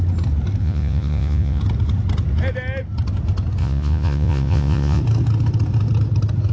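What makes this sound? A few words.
car engines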